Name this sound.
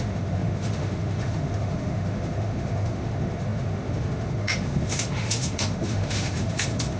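kitchen utensils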